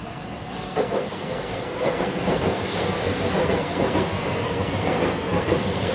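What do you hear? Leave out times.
A Shinkansen 0 series train running past on the rails: a steady rumble of wheels and cars, with thin high wheel squeals now and then.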